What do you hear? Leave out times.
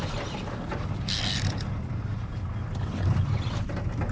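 Fishing reel being cranked against a peacock bass fighting deep on the line, its gears ratcheting steadily. Several brief hissing rushes come in between.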